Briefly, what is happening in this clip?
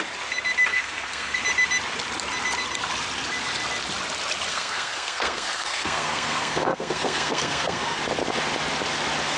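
Wind and the steady drone of a river car ferry, heard on its open deck.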